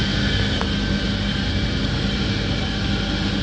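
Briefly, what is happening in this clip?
A steady low hum under a constant hiss of background noise.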